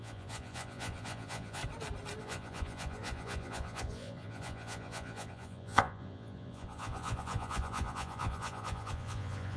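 Kitchen knife chopping fresh coriander on a wooden chopping board in quick, even strokes, with one sharper knock a little past halfway.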